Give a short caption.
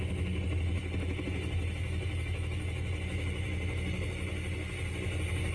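Small motor of a homemade toy helicopter running steadily, spinning its plastic rotor, with a steady low hum.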